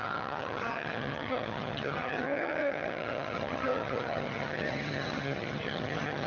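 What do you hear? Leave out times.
Voices calling out and talking across an indoor sports hall, over the steady background noise of the hall.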